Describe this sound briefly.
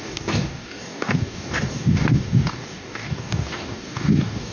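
Footsteps on a dry dirt path, with irregular crisp clicks and soft thuds, over a steady thin high-pitched tone.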